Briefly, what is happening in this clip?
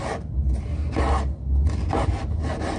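Chef's knife slicing a yellow bell pepper into strips on a wooden cutting board.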